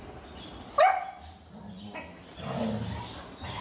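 Dogs at rough-and-tumble play: one sharp, loud bark about a second in, followed by lower, rougher growling sounds over the next two seconds.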